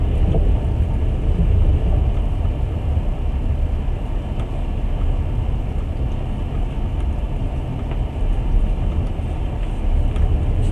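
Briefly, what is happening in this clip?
Steady rumble of a moving passenger train heard from inside the carriage: wheels running on the rails.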